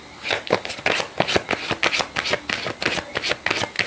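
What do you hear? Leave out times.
A deck of tarot cards being shuffled by hand.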